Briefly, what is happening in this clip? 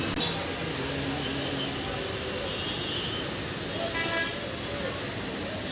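Busy road traffic heard from an overhead footbridge.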